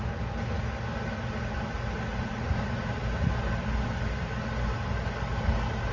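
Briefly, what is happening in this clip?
Steady low background hum of a running motor, unchanging throughout.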